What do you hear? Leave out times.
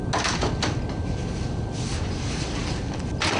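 A door being opened: clicks of the knob and latch with some rustling, over a steady low hiss of room tone.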